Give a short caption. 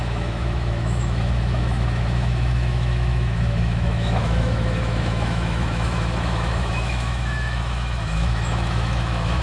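Komatsu D20P crawler bulldozer's diesel engine running steadily while the dozer pushes and grades soil.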